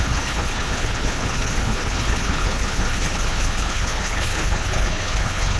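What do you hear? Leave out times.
Engine of a kempang, a small wooden passenger ferry boat, running steadily with a low, even rumble.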